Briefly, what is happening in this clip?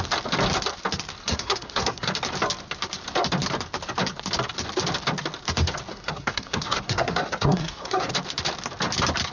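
Large hail pelting a Subaru Crosstrek's roof and windshield, heard from inside the cabin: a dense, unbroken clatter of hard impacts mixed with pouring rain.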